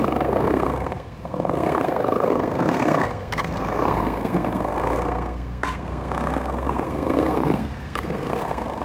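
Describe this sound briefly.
Skateboard wheels rolling on a concrete ramp, the rumble swelling and fading as the rider goes up and down the transitions. A few sharp clacks of the board cut through.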